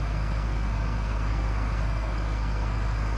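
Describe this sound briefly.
A large engine idling steadily with an even, low rumble.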